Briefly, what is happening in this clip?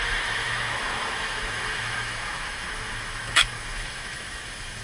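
Steady distant city and harbour background hum over open water.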